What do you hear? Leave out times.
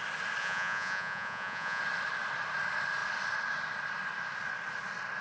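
New Holland combine harvester running while harvesting corn: a continuous machine noise with a steady high whine held throughout.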